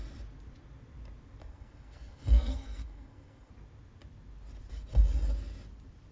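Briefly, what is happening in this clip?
A needle pushed through taut 14-count cross-stitch fabric in an embroidery hoop.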